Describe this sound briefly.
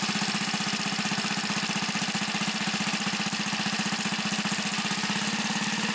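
Mercury 6 hp outboard motor idling steadily while its throttle and idle are adjusted.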